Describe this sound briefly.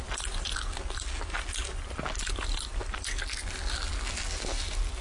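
Close-miked biting and chewing of a sugar-coated twisted fried dough pastry: a run of short, crunchy crackles as the crisp, sugary crust breaks.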